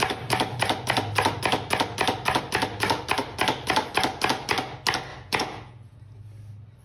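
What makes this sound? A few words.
knife chopping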